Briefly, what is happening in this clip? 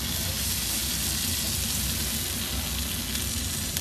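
Sauced meat sizzling on the grate of a portable propane grill, a steady hiss.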